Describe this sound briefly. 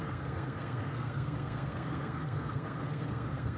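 Amusement-park mini train running steadily along its track, heard from aboard: a constant machine and wheel noise with a steady high whine through it.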